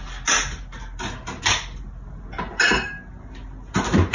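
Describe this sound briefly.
Kitchenware being handled at a kitchen counter and sink.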